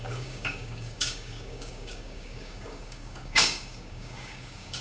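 Shampoo-station basin being handled and shifted on its chair base: a few light clicks and knocks, the loudest a sharp knock about three and a half seconds in, over a steady low hum.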